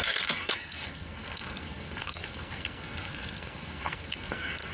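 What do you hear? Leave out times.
Eating sounds at a meal: chewing and a metal spoon clicking against a ceramic bowl.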